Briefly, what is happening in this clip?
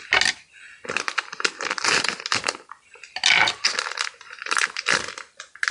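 Plastic packaging crinkling and tearing as it is opened by hand, in irregular bursts with a few sharper crackles.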